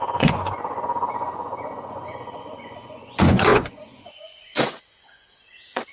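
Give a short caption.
A vehicle's engine fades away, leaving crickets chirping steadily. About four sharp knocks sound over the chirping.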